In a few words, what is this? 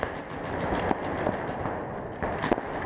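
paintball marker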